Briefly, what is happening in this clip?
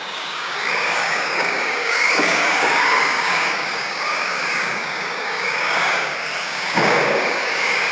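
Radio-controlled stadium trucks running laps on a dirt track: a continuous mix of motor whine and tyres on dirt, rising and falling as the trucks pass.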